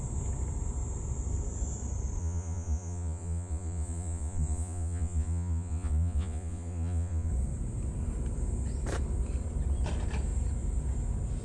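Insects droning steadily at a high pitch, the drone stepping up slightly in pitch about three seconds in, over a low outdoor rumble. A few faint clicks come in the second half.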